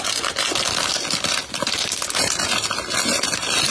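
Plastic wrapper of a Mosaic Football trading-card pack crinkling and tearing as it is opened by hand, in dense, irregular crackles.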